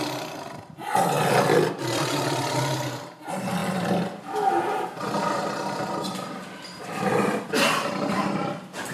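Tiger roaring in several long, rough calls, one after another with short breaks.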